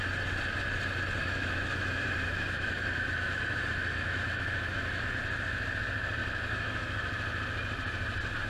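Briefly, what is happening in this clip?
Rental quad bike's engine running steadily while riding, heard from the handlebars.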